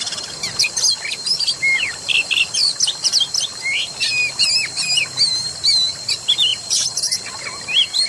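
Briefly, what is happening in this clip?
Many wild birds singing and chirping together in a forest soundscape: dense, overlapping short calls and whistles, over a steady high-pitched drone.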